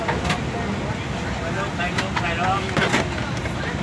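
Airliner cabin during boarding: a steady low hum of cabin air under distant passenger chatter, with a few sharp knocks and clicks from bags going into overhead bins.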